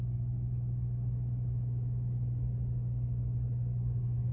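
Engine and road noise inside a moving truck's cab: a steady low drone that holds even throughout.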